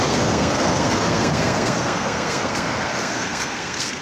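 Steady wash of sea surf mixed with wind buffeting the microphone, strongest in the first second or so and easing off toward the end, with a few light clicks.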